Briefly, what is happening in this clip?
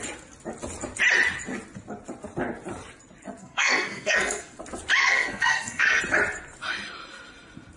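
A dog barking: about a dozen short, sharp barks in irregular clusters.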